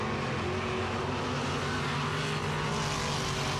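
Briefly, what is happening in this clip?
A pack of dirt-track race cars running together on the oval, several engines at high revs overlapping and rising and falling in pitch.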